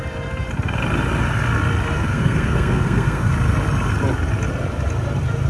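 Motorcycle engine running steadily at low speed as the bike rolls slowly along.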